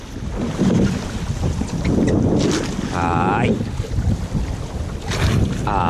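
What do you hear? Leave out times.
Crew rowing a llaut at a steady stroke.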